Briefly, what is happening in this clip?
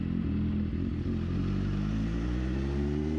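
BMW S1000RR inline-four motorcycle engine running under way at low road speed. The revs rise and fall a few times as the rider opens and closes the throttle.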